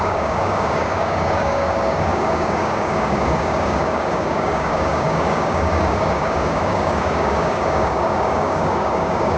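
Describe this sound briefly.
Interior running noise of a Calgary C-Train Siemens-Duewag U2 light rail car under way.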